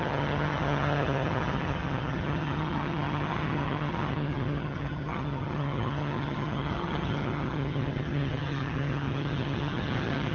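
Mercedes-Benz MB Trac 1000's six-cylinder diesel engine running at close range, its note uneven at first and settling into a steady, even hum about seven and a half seconds in.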